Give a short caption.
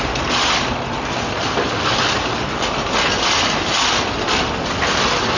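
Metal shopping cart being pushed over a concrete sidewalk, its wheels and wire basket rattling.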